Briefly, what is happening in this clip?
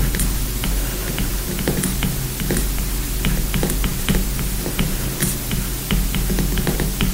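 Stylus tapping and scraping on a tablet screen during handwriting.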